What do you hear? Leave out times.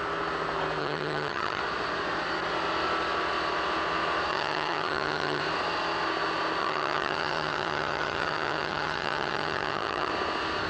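Helicopter running steadily overhead: a continuous engine and rotor drone with several held tones.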